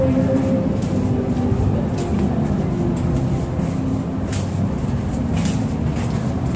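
Steady low rumble of outdoor ambience, with short sharp footstep taps on the concrete path recurring every half second or so in the second half.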